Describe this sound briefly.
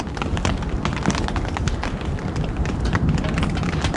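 Small wood fire of damp twigs and fatwood crackling in a folding metal Honey stove with Hive extension: a steady run of sharp pops and snaps.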